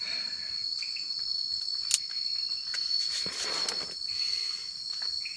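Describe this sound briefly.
Night insects calling in one steady high-pitched drone, with a few soft rustles and clicks.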